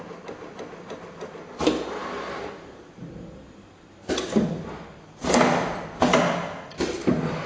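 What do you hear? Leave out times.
ZY-510B automatic steel rule bending machine working on a steel blade: sharp metallic clacks from its bending and cutting head.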